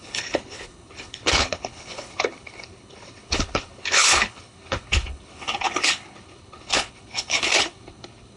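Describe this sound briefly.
A plastic VHS cassette and its case being handled: scattered sharp clicks and knocks, some loud, with brief rustling as the tape is taken out and turned over.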